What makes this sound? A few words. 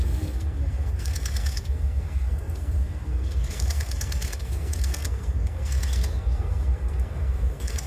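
clicking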